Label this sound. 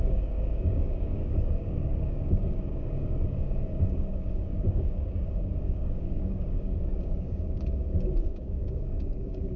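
car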